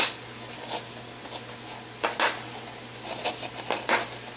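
Hands handling a sheet of heat-transfer foil on a cutting mat: a few sharp ticks and faint crinkles, the loudest about two and a half seconds in, as the foil is lifted from the card after the heated foil pen has transferred the design.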